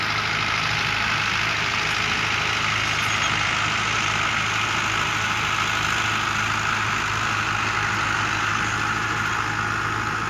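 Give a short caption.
Fiat 640 tractor's four-cylinder diesel engine running steadily under load as it pulls a rotavator through sandy soil.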